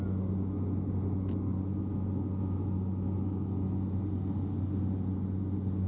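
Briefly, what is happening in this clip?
A small propeller plane's engine running steadily, heard from inside the cabin as a low, even hum.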